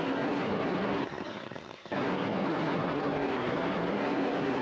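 Amateur FM radio receiver hissing with loud static while listening to the ISS repeater downlink for a reply: the signal is noisy and unreadable. The hiss dips for about a second, returns, then cuts off abruptly near the end.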